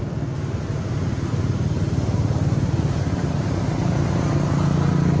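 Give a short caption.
Motor vehicle passing on the road.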